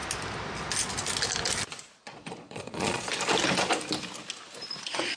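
A bunch of keys on a key ring jangling and clinking as a key is worked in a door lock and a door knob is turned. The clinks are loudest between about two and a half and four seconds in. Before them there is a faint steady hiss.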